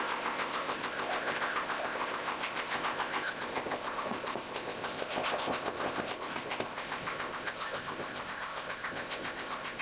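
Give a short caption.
Norfolk & Western Class J 611 steam locomotive running at speed, heard from the cab as a steady rush of running noise.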